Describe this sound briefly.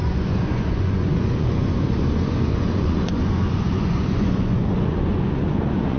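Steady road-traffic noise: cars and motorcycles running close around a bicycle in slow city traffic, a low even rumble.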